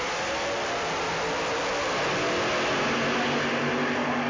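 Two nitro-burning funny cars running side by side down the drag strip at full throttle, their supercharged V8 engines making a loud, continuous, harsh noise.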